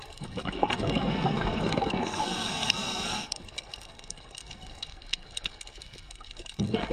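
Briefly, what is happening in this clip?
Scuba diver breathing through a regulator underwater.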